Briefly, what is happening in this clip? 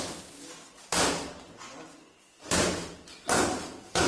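Boxing gloves striking a trainer's focus mitts during a pad warm-up: nine sharp smacks at an uneven pace, some landing in quick pairs, each echoing briefly in the room.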